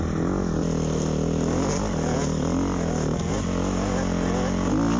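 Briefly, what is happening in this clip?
2012 KTM XCF 250F's freshly rebuilt single-cylinder four-stroke engine revving as the dirt bike is ridden, its pitch rising and falling with the throttle and gear changes.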